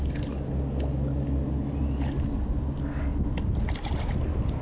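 An engine running steadily with a low hum that shifts slightly about halfway through, with scattered light clicks and knocks on top.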